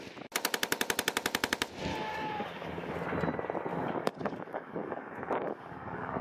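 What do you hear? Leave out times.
Automatic machine-gun fire in rapid bursts.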